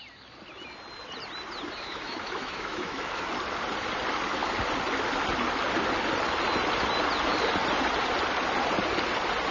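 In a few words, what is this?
pouring water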